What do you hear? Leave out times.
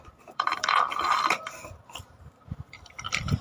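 Wooden pestle pounding and crushing nuts (cashews, almonds, pistachios, walnuts) in a wooden mortar.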